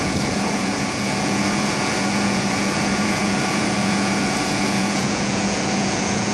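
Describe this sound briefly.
Rear-loading garbage truck's chain-winch can lift and engine running loudly with a steady hum while the can is tipped over the hopper.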